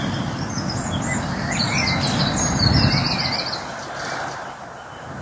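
Small birds singing: several short chirps and a quick trill of high notes in the first half, over a steady outdoor background hiss, with a soft low bump about three seconds in.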